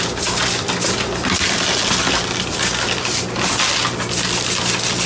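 Plastic zip-top freezer bags crinkling faintly as steak spice is shaken into them from a spice shaker, in a few soft, brief rustles.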